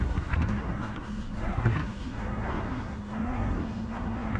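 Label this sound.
rope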